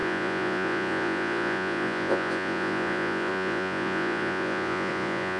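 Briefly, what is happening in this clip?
A sharp click.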